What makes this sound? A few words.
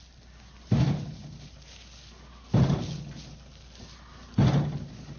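banging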